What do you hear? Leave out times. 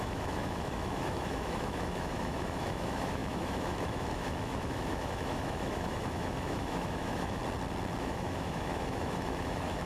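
A light propeller airplane's engine and propeller running steadily in flight, heard mixed with wind rushing over a wing-mounted camera.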